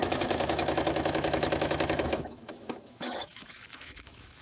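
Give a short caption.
Janome Memory Craft 9450 sewing machine with its walking foot stitching through a quilt in three runs.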